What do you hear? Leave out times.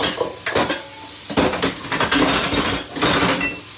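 Metal kitchenware clattering: a stainless steel bowl and other pots being handled.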